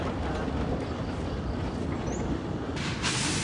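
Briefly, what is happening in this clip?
A 1928 German-built steam locomotive passes close by, loud and continuous, with a hiss of escaping steam.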